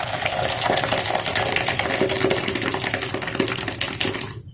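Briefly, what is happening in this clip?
Split milk, whey carrying soft chhena curds, poured from a pan into a cloth-lined strainer.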